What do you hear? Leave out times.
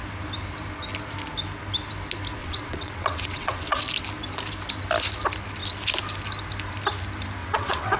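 Baby chicks peeping, a steady stream of short, high, down-sliding peeps, with a small broody hen clucking low now and then.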